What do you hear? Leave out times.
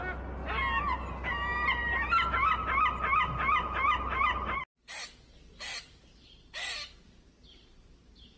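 Bird and animal calls in three stretches that change abruptly. First a run of repeated wavering calls over a low hum.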